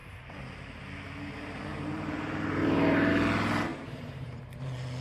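A motor vehicle passes by, its noise swelling over a few seconds to a peak about two and a half seconds in and dropping away about a second later, over a steady low engine hum.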